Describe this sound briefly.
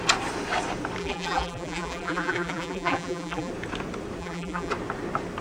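Scattered light clicks and taps of the hard plastic housing pieces of a Bissell compact upright vacuum being handled and pressed together, irregular, with one sharper click late on.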